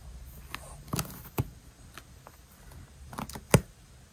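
A few short, faint taps and scuffs very close to the microphone, the last one the loudest, over a low room hum.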